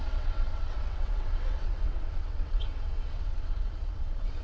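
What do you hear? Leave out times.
Steady low rumble of road traffic.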